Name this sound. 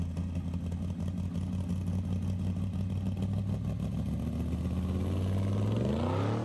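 car exhaust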